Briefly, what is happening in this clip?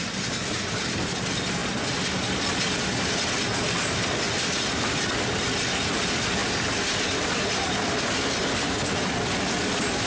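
Multi-chime steam whistle sounding a chord in two long blasts.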